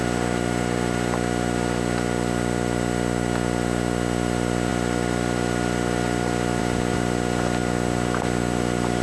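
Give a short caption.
A steady droning hum made up of several held tones that do not change, with a few faint clicks scattered through it.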